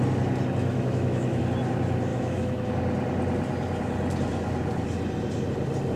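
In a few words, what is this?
bus engine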